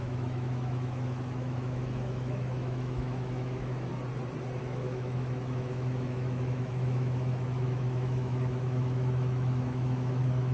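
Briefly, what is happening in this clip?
Steady low mechanical hum with a constant hiss, unchanging throughout.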